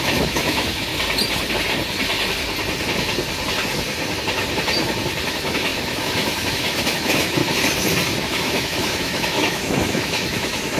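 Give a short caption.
A passenger express train running on the rails, its wheels keeping up a steady clickety-clack.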